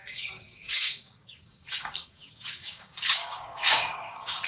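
Steady high-pitched drone of insects, crickets or cicadas, with a few short sudden noises over it, the loudest about a second in and more near the end.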